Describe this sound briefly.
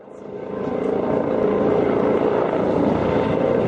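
Eurocopter EC135 rescue helicopter flying overhead.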